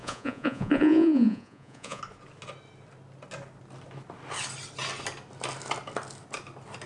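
Metal clicks and scrapes of a cleaning rod and rifle being handled as a solvent-wet patch is run through a Tikka T3 rifle's barrel, coming thickest in the second half. A short falling vocal sound about half a second in.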